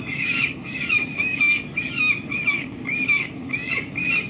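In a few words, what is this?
peregrine falcon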